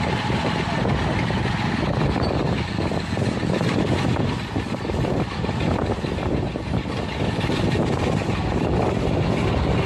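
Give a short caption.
A motor running steadily under loud street noise, with irregular knocks and clatter.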